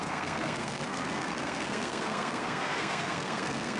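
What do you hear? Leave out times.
Dense barrage of fireworks explosions blending into one loud, continuous rumble, with no single bang standing out.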